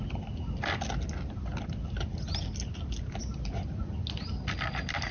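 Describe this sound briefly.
A dog eating from a plastic bowl.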